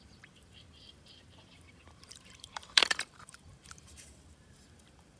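Freshwater snail shells clattering against each other and the plastic as a handful is dropped into a bucket: one short, loud clatter about two and a half seconds in, with a few faint clicks before and after.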